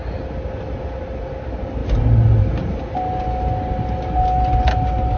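GMC Yukon Denali running, heard from inside the cabin: a steady low engine rumble with a constant whine, a second higher tone joining from about three seconds in, and a sharp click near the end.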